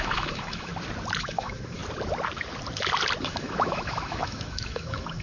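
Feet wading through shallow muddy water: irregular splashes and sloshes every second or so, the loudest about three seconds in.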